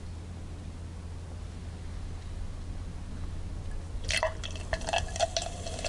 Pouring beer from a glass bottle in to a drinking glass